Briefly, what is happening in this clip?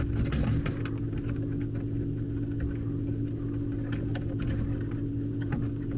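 Irregular small clicks and taps of low-voltage thermostat wires being handled and fitted into the terminal strip of a Honeywell HZ322 zone control board, over a steady low hum.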